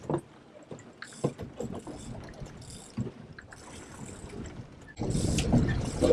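Boat under way at trolling speed, with a low wash of water and scattered small knocks and clicks. About five seconds in, a sudden loud rumbling rush of handling noise starts as a shirt brushes against the camera.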